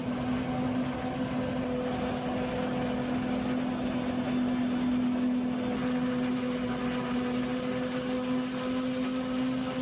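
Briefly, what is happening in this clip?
Claas Jaguar 950 forage harvester chopping maize and blowing the silage out of its spout, with a Fendt tractor running alongside. A loud, steady machine drone with a strong hum.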